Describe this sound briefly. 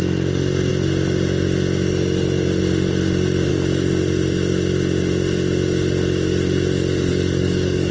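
Motorcycle engine pulling steadily in one gear.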